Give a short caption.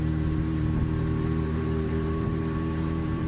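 Boat's outboard motor running at a steady speed while under way.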